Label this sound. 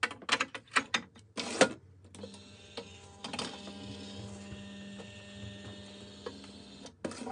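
pouring liquid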